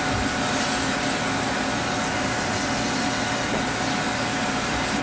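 Electric fan running with a steady whirring hiss and hum. A faint tap comes about three and a half seconds in, and the hiss thins near the end.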